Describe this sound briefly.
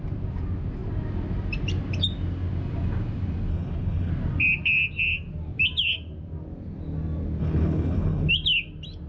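Orange-headed thrush calling.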